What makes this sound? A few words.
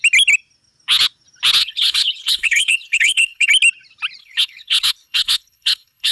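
bulbul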